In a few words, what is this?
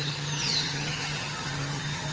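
bird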